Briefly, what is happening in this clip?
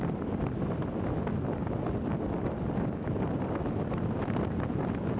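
Wind rushing past the open window of a moving car and buffeting the microphone: a loud, steady rushing that does not let up.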